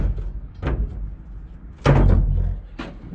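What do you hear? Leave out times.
Steel pry bar working wooden wall boards loose from a timber frame.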